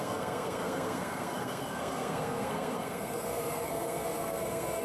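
Diesel locomotives running close by as they roll slowly along the track, a steady loud engine rumble with a thin whine over it; a high faint tone joins about three seconds in.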